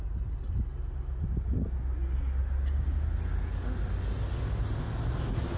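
Steady low outdoor rumble, of the kind that wind on the microphone or road traffic makes. Three short high chirps come about a second apart in the second half.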